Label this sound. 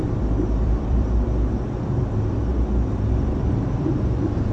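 rumble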